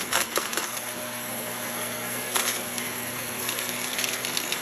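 Shark upright vacuum cleaner running steadily on carpet, with clusters of sharp clicks and crackles as gritty debris is sucked up: a flurry near the start, one around two and a half seconds in, and another run near the end.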